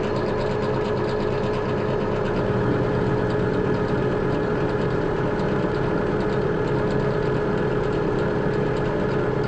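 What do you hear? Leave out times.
Metal lathe running with a carbide-tipped tool taking a turning pass along a bar, a steady machine hum and whine.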